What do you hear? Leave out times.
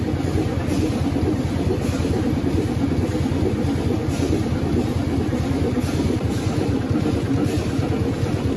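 Large stationary engine running steadily, with a regular beat.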